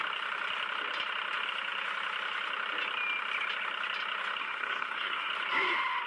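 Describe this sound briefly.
Tractor engine sound running steadily with no breaks.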